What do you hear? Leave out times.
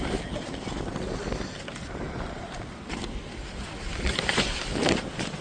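Outdoor ambience of wind rumbling on a phone microphone, with indistinct voices.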